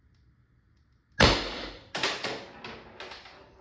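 A single sharp shot from a Salt Supply S2 CO2 less-lethal launcher firing a salt kinetic round through a chronograph, about one and a half seconds in, ringing off in the room. It is followed by a weaker knock under a second later and a few fainter clatters.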